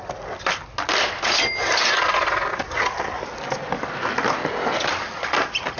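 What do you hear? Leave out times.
Skateboard wheels rolling on a concrete sidewalk, with repeated sharp clacks of the tail popping and the board hitting the pavement during a flatground flip trick.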